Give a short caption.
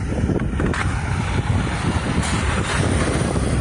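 Heavy diesel trucks driving past one after another.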